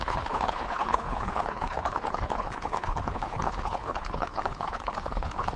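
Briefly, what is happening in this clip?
Hooves of many ridden horses clip-clopping on an asphalt road, a fast, continuous patter of overlapping hoofbeats.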